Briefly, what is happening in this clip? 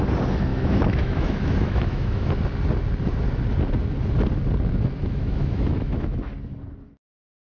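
A small motorbike being ridden on the road: steady engine and road noise, heavily buffeted by wind on the microphone.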